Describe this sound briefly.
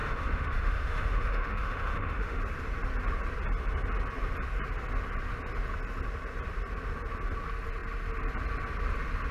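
Honda Silverwing 600 maxi-scooter's parallel-twin engine running on the move, under steady wind and road noise.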